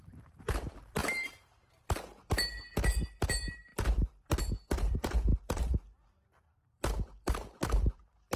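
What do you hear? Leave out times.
Rapid gunshots during a multigun stage run.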